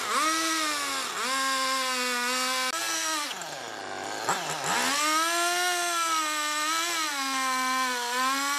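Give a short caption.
Husqvarna two-stroke chainsaw running at high revs while cutting lengthwise through a wooden slab. The engine pitch dips and picks up again several times as the throttle is eased and reopened, and it wavers under the load of the cut.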